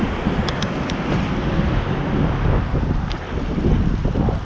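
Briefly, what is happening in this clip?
Wind rushing over a bicycle-mounted action camera's microphone while riding, with steady road and tyre noise underneath.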